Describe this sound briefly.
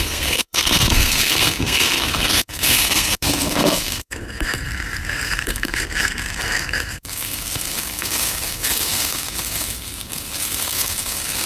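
Plastic crinkling and rustling as gloved hands handle disposable plastic gloves and plastic packaging. The sound stops and starts abruptly many times.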